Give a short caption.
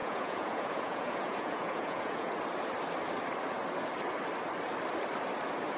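Mountain stream rushing over boulders: a steady, even rush of fast water with no other sound.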